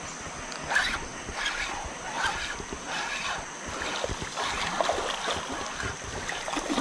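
Water splashing and sloshing in uneven strokes, as from wading through a shallow stream, busier near the end.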